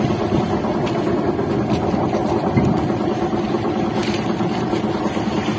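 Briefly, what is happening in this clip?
Outrigger fishing boat's engine idling steadily.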